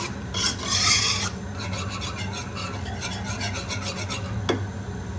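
A utensil stirring and scraping in a frying pan of thickening coconut-milk, condensed-milk and flour topping cooked over low heat. A few slower strokes give way to quick repeated strokes, and a single sharp tap comes about four seconds in.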